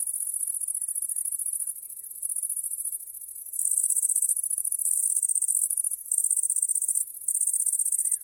Soundscapes > Nature
orthoptères CloseUp
(Loud) close up of a bunch of orthoptera - crickets, cicadas, grillons... - singing in a hedge, 8PM, june 2025, Bourgogne. A few birds in the background.